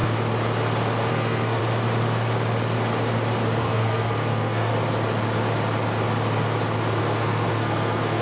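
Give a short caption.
A single-engine light plane's engine and propeller running steadily in flight, heard from inside the cabin as a loud, unchanging drone with a strong low hum.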